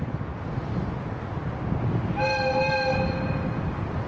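A train horn sounds once for about a second and a half, past the middle, over steady wind noise on the microphone.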